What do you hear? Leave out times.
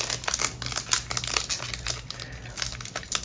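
Wrapper of a 2020 Panini Certified football card pack crinkling and tearing as it is ripped open by hand, in a run of short crackles.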